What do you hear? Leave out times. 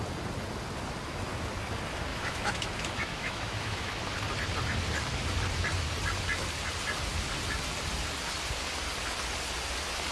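Steady rain falling.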